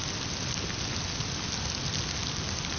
Willow River State Park Boat Launch Parking Lot
Recorded on a snowy March day in the parking lot of the boat launch at Willow River State Park. Wet snow flakes can be heard falling on the ground
Recorded using Zoom h5